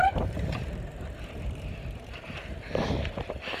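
Low wind rumble on a phone microphone carried on a moving bicycle, fading after the first second or two, with one short faint noise about three seconds in.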